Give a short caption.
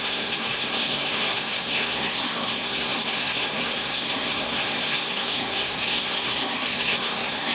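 RV 12-volt freshwater pump running steadily while water rushes through the lines, a low hum under a hissing flow, as the newly replumbed system is pressurised for a leak test.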